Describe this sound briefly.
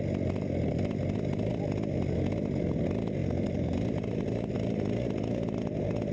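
Racing kart's small engine running continuously, heard close up from the kart itself.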